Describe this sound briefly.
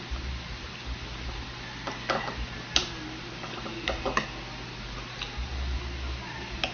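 Wooden spoon and fork clicking sharply against a bowl now and then, with soft chewing and mouth sounds of eating in between, over a steady low hum.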